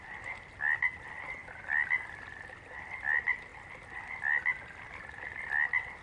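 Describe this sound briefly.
Frogs calling.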